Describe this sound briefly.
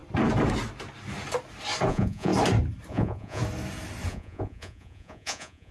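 A yacht's companionway hatch being closed from below.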